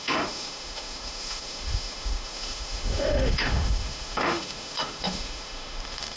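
Grilled chicken wings sizzling as they are dropped into a pan of hot gochujang sauce, with several sharp clacks of tongs against the pan.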